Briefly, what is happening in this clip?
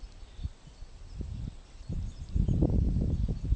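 Wind buffeting the microphone in gusts.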